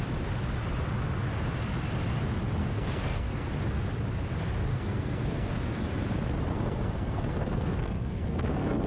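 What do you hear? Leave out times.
Loud, steady rush of air buffeting the camera's microphone, the wind roar of a skydiver in freefall.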